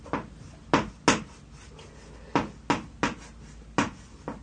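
Chalk writing on a blackboard: a string of about nine sharp taps and short scrapes as each kana stroke is set down, at an uneven pace.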